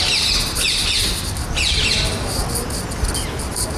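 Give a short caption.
Insects and birds chirping, in high bursts that come and go, with a faint low rumble underneath.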